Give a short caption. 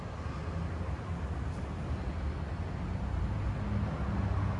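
Honda CBR600RR inline-four engine idling through an Arrow aftermarket silencer.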